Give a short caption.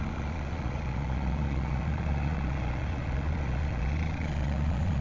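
Diesel tractor engine running hard, as when pulling a loaded trolley.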